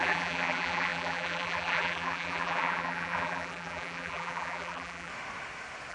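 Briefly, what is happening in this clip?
Jet airliner passing.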